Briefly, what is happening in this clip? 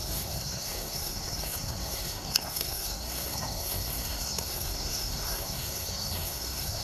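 Wood bonfire crackling, with scattered sharp pops, under a steady chorus of night insects such as crickets: one very high, evenly pulsing chirp and a lower, steadier trill.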